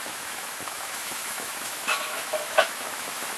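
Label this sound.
rain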